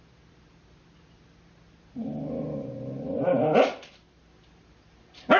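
Siberian husky puppy talking at her own reflection in a glass cabinet door: one long pitched call that rises and grows louder, then a short bark near the end.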